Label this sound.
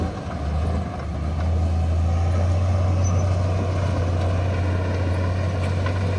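bulldozer engine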